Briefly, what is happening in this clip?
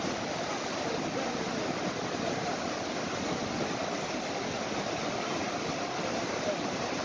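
Rapids of the flood-swollen Swat River making a steady rushing roar of whitewater.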